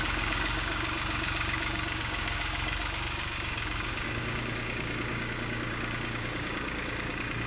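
Compact tractor's engine running steadily as the tractor drives away; its low note changes about four seconds in.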